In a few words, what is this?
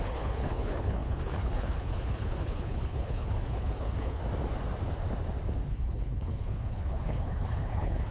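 ocean surf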